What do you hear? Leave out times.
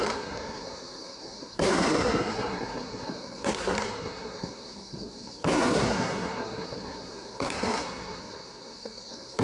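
Consumer firework cakes firing aerial shots.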